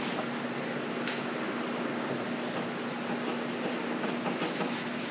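Steady mechanical drone with a constant hum.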